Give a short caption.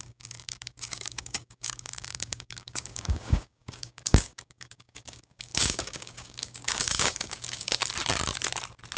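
Packaging being torn open and crinkled by hand in irregular scratchy bursts, with a couple of short pauses.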